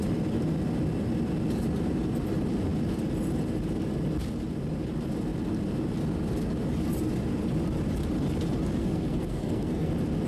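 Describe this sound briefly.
Airbus A320 jet engines at takeoff thrust during the takeoff roll, heard inside the cabin over the wing as a steady, loud, deep rumble, mixed with the rumble of the wheels on the runway.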